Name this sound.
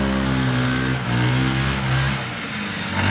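snowmobile engine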